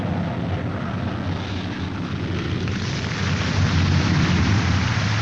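Jet aircraft roar, a dense rushing noise over a deep rumble that swells louder about two and a half seconds in.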